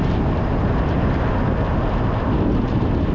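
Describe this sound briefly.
A car driving at a steady pace: a constant rumble of engine and tyre noise on the road.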